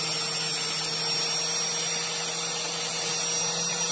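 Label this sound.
angle grinder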